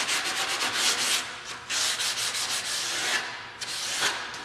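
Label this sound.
sandpaper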